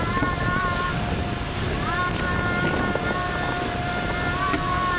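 Motorboat engine running at speed, with wind buffeting the microphone and water rushing past the hull. A wavering higher tone comes and goes over the steady rumble.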